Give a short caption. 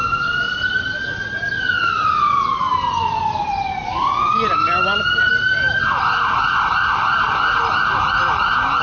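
Ambulance siren: a slow wail that rises, falls and rises again.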